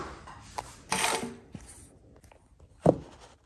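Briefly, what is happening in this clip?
Handling knocks and thuds as a phone is set down and propped up on a granite countertop.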